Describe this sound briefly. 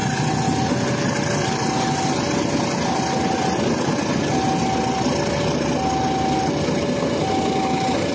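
A diesel-electric locomotive hauling a passenger train passes close by.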